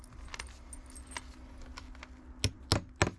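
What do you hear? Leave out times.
Hammer driving nails through the nailing slots of vinyl board and batten siding. Sharp strikes come in short groups.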